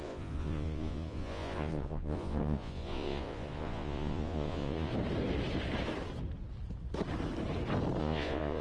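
Wind buffeting a body-mounted action camera's microphone as a snowboard rides down the slope, with the board scraping and hissing over the snow under a steady low rumble. The hiss thins out briefly about six and a half seconds in.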